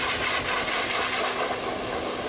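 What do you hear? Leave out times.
High-velocity dog dryer running: a steady rush of air through the hose and nozzle over a steady motor hum, blasting water out of a Great Pyrenees' thick coat.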